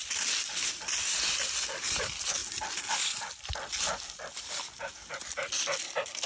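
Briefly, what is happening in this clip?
A dog panting quickly in a steady rhythm while moving through dry leaves, with leaves crunching underfoot.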